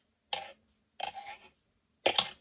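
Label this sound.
hand handling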